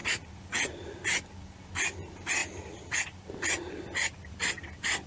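CRC silicone aerosol spray hissing out in short, quick squirts, about two a second, as the lubricant is laid onto rubber door seals.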